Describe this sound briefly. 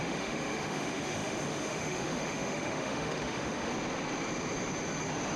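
Moscow Metro train pulling into the station and running along the platform as it slows. Its steady, loud rumble of wheels and running gear has a thin high-pitched squeal from the wheels running through it.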